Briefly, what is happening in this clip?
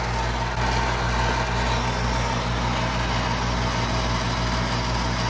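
Outdoor air-conditioning condenser unit running steadily, a low compressor hum under the rush of the condenser fan, while the system is being charged with R-22 refrigerant.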